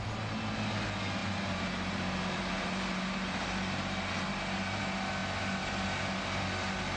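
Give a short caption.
A train passing along the track with rumbling wheel-on-rail noise and some squeal.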